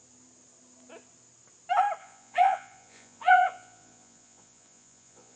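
Beagle puppy giving three loud, short barks in quick succession, each arching up and down in pitch, after a fainter short call about a second in.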